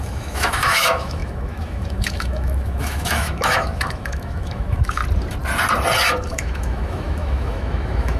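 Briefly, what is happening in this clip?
Liquid splashing in three short spurts, with small drips and clicks between them.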